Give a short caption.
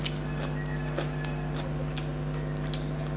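Steady electrical hum throughout, with small scattered clicks of fingers mixing rice on a ceramic plate and of chewing.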